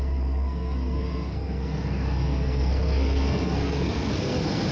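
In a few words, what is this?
rumble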